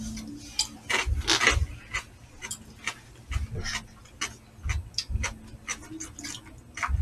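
Metal chopsticks and a spoon clicking and scraping against plastic takeout trays while food is picked up: many light, irregular clicks.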